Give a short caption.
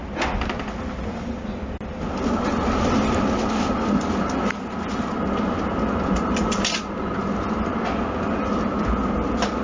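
Electric tram running along street track, heard from inside the driver's cab.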